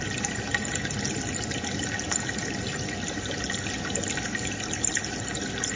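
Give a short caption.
Aquarium aerator bubbling steadily, with water trickling and crackling as the bubbles break at the surface.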